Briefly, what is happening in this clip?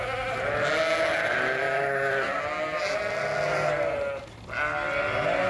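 A flock of sheep bleating over one another, many overlapping wavering baas, with a few brief lulls.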